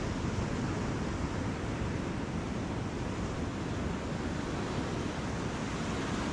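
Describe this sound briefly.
Ocean surf breaking and washing onto a sandy beach.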